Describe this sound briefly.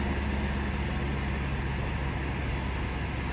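Steady drone of a single-engine Cessna's piston engine and propeller, heard inside the cabin, with a strong low hum and airflow hiss.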